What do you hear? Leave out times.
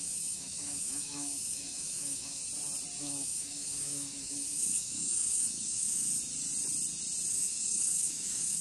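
Insects droning in the vegetation: a steady, high-pitched buzz with a regular pulse.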